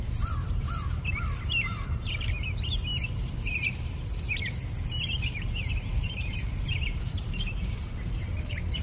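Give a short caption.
Many small birds chirping and twittering in quick, short calls.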